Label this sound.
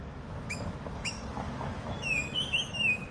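bird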